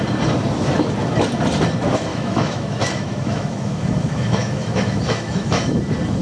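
Narrow-gauge electric tram Car 17 pulling away along the track: a steady rumble of wheels on rail with many sharp clicks as the wheels cross the rail joints.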